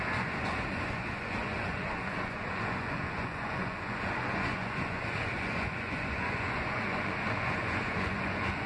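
R160B subway car running on elevated track, heard from inside the car: a steady rumble and rush of wheels on rails, unchanged in loudness throughout.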